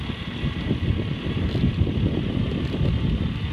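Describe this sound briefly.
Wind buffeting the microphone.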